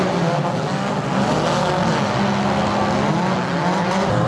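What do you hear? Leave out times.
Demolition derby cars' V8 engines revving hard, pitch rising and falling, with several sudden crunches of cars ramming each other.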